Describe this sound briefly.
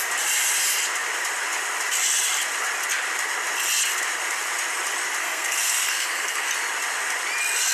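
Large band saw running steadily, its blade cutting through a thick wooden block.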